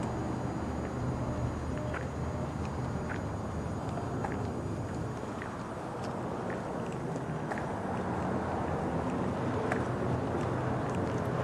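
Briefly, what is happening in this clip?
Outdoor ambience with a steady low hum of distant road traffic.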